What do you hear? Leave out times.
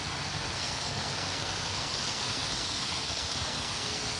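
Steady city traffic on a wet, slushy road: a continuous hiss of tyres on wet asphalt over engine rumble.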